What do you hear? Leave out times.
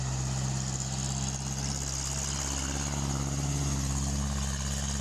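Diesel engine of a heavily loaded light truck running as it drives past, growing louder as it comes close.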